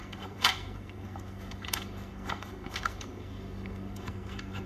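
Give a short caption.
Irregular light clicks and taps of hard plastic as a WPL C24 RC crawler is handled and turned over.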